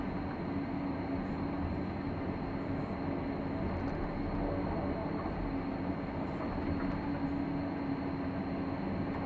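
Excavator's diesel engine and hydraulics running under load, heard from inside the operator's cab, with a steady hum.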